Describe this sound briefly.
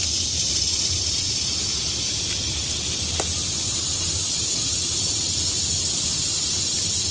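Steady high-pitched drone of insects in summer woods, with a couple of faint clicks as small plastic scraps and leaves are picked off the forest floor by hand.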